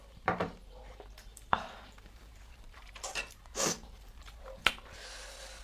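Noodles being slurped off a fork, with a few sharp clinks and knocks of tableware against the plates and table.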